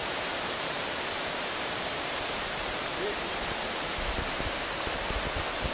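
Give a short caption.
Muddy flash-flood water rushing in heavy rain, a steady, unbroken hiss.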